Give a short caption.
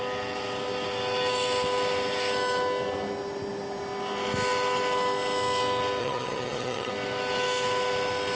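CNC router spindle running with a steady high whine while its bit carves a wooden block held on the rotary axis.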